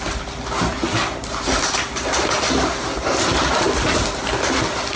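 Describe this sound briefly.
Cardboard box flaps and record mailers rustling and scraping as vinyl records in their sleeves are pulled out and handled.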